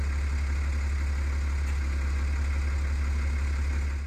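An engine idling steadily with a deep, low rumble that cuts off abruptly near the end.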